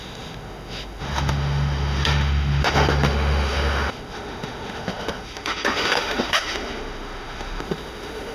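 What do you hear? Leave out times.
Skateboard urethane wheels rolling on rough concrete, broken by sharp wooden clacks of tail pops and board landings.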